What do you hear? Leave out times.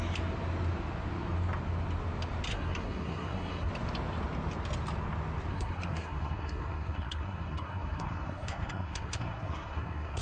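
A loud, steady low machine drone.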